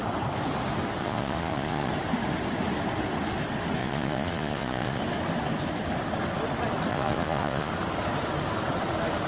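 Shallow creek water rushing over rocks and spilling down a small cascade, a loud, steady rush.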